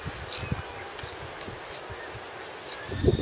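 Goats grabbing food: irregular rustling and scuffling noises, heaviest near the end.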